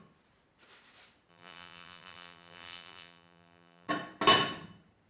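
Steel machine parts handled on a wooden workbench: a soft rubbing and sliding, then two sharp metal clanks with a brief ring about a third of a second apart as a steel strip is set down on the steel carriage plate.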